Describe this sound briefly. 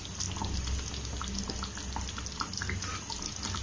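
Thick lentil-dumpling curry simmering in a pan, faint and irregular small bubbling pops, while a wooden spatula is drawn gently through it.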